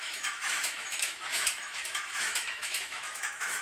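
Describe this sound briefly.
Metal-framed semi-automatic handloom being worked by hand, its beater and moving parts making a steady clatter of quick clicks and knocks.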